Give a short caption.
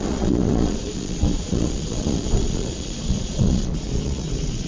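Thunder.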